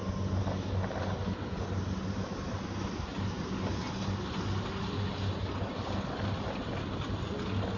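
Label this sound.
combine harvester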